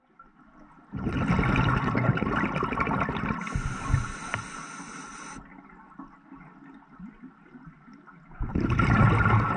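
Scuba diver breathing underwater through a regulator: a loud rush of exhaled bubbles starting about half a second in, a quieter stretch, then another burst of bubbles near the end.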